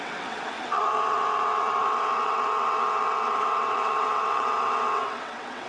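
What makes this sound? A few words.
departure signal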